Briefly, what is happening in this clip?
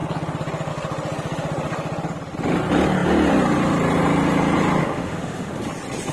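Bajaj Pulsar motorcycle's single-cylinder engine running steadily while riding.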